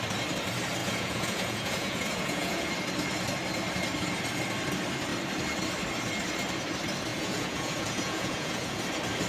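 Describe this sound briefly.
Steady machinery din of a ship's engine room: a continuous rumbling roar with no separate strokes.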